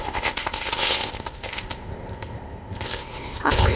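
Clear plastic cellophane wrap crinkling and crackling as it is peeled off a cardboard perfume box. It goes quieter for a moment in the middle, then a few louder knocks come near the end as the box is handled and its top flap opened.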